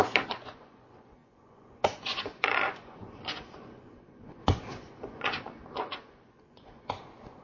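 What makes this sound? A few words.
LEGO bricks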